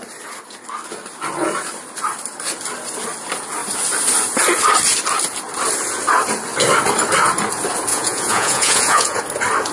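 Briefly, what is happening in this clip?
Two dogs, a Czechoslovakian Wolfdog and a husky mix, at play.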